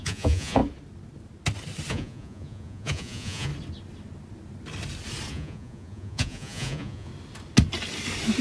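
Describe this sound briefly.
Snow brush sweeping snow off a car windshield, heard from inside the car.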